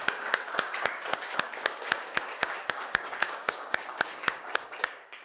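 Small audience applauding, with one person's claps standing out close by at a steady pace of about three a second; the applause fades out near the end.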